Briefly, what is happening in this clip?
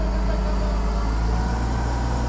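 Diesel engine of a truck-mounted hydraulic crane running steadily under load, powering the crane as it holds a suspended compact backhoe loader.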